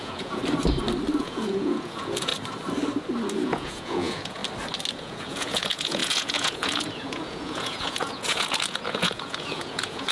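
A dove cooing repeatedly through the first four seconds or so, over scattered crinkles and clicks of hands pulling oyster mushrooms from plastic grow bags.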